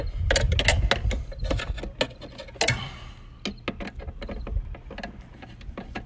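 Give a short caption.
Irregular clicks and small scrapes of a screwdriver on the metal terminal lug screws of a GFI spa pack, tightening the line-side hot wires down.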